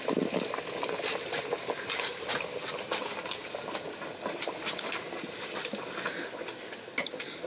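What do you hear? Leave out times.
Chicken in peanut-butter sauce boiling in a metal pot over a wood fire while being stirred with a wooden spoon, with many small sharp pops and clicks.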